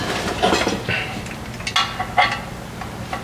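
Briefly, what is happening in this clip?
Ratchet wrench clicking in irregular spurts as it loosens and backs out the clutch pressure-plate bolts.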